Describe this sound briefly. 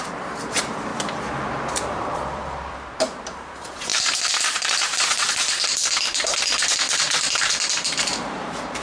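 Aerosol can of matt black spray paint, first shaken with a dense rattle.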